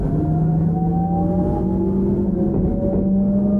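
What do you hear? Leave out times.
JR Shikoku 7000 series electric train heard from on board: the unrenewed car's Hitachi GTO-VVVF inverter and traction motors give several whining tones that climb in pitch together as the train accelerates, over the steady rumble of wheels on rail.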